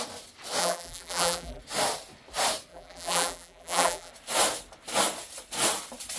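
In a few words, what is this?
swishing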